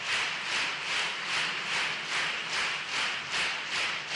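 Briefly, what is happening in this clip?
Concert-hall audience applauding.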